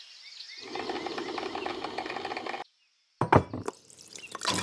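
Geese honking faintly, fading out in the first second, then a steady mechanical whir that cuts off suddenly into silence. A few sharp clicks follow, and near the end coffee is poured from a glass carafe into a mug.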